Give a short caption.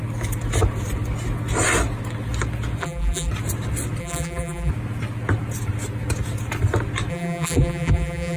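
Steel hand tools and small metal parts clinking and knocking against the wall chaser's aluminium gear housing and the workbench. Scattered sharp clinks.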